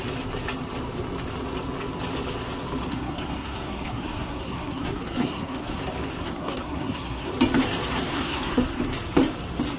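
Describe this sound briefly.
Tomato-based sauce with chopped onions simmering and sizzling in a nonstick wok.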